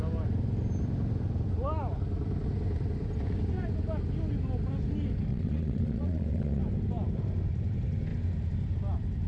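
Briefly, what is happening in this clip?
Motorcycle engines idling steadily close by, with faint voices in the background.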